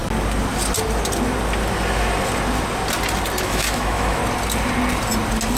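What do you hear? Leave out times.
Metal tongs clicking sharply a few times against cast-iron fish-bread molds and a wire rack while finished bungeoppang are lifted out, over a steady low background rumble.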